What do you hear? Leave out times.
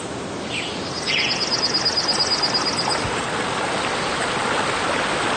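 Night-time ambience.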